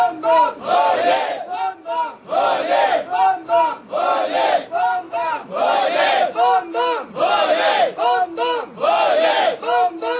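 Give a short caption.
A group of men shouting a devotional jaikara to Lord Shiva together, short loud calls repeating in a quick steady rhythm.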